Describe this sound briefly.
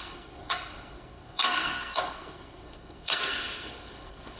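Sharp metal-on-metal clinks, about six at uneven intervals, each with a brief ring, as a bolt is fed through the radius rod end and the trailing arm of a Can-Am Maverick X3's rear suspension.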